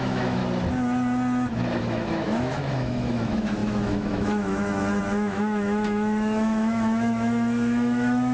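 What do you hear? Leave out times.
Mazda RX-7's rotary racing engine heard from inside the cabin under race load.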